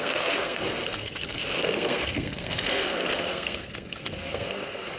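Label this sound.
wind, skis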